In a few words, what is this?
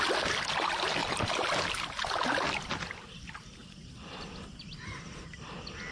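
water splash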